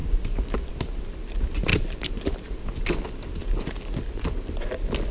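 Hiking boots crunching and scuffing down a rocky, gravelly dirt trail, with irregular sharp clicks of trekking-pole tips striking the ground, a few a second.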